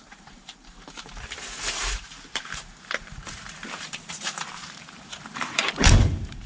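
Rustling and footsteps as someone climbs out of a 1963 Ford F100's cab, then one heavy thunk about six seconds in as the cab door is shut.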